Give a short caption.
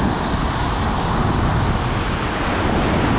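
Surf breaking and washing up a sandy beach in a steady rush, with wind buffeting the microphone as a low rumble.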